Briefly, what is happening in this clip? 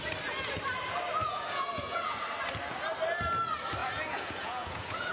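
Basketballs dribbled on a hardwood gym floor, several balls at once bouncing in an irregular, overlapping patter.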